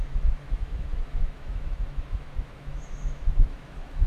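Microphone noise: irregular soft low thumps and rumble over a steady low hum and faint hiss, with the strongest bump about three and a half seconds in.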